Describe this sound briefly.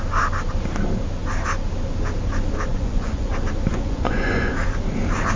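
Black felt-tip marker drawing on paper: faint, quick, irregular scratchy strokes of the tip as small shapes are filled in.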